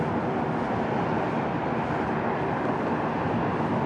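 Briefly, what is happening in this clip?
Steady distant rumble of road and airfield traffic.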